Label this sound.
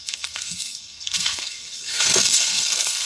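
leaves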